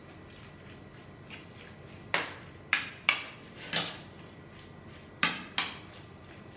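A metal spoon knocking and scraping against a plate while mashing and mixing soft food: about six sharp clacks, bunched between about two and six seconds in, with fainter taps between them.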